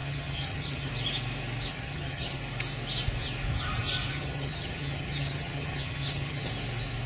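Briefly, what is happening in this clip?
Steady high-pitched chorus of insects, with short chirps scattered through it.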